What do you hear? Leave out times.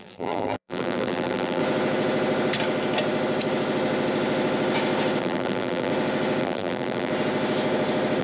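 Shop machine cutting steel pipe stock.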